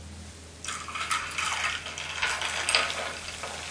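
Cola poured from a plastic bottle into a glass tumbler, an uneven pouring and fizzing sound that starts about a second in and runs for a few seconds.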